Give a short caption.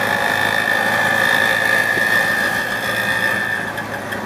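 Auto-rickshaw's small engine running and road noise heard from inside the open cab while driving in traffic.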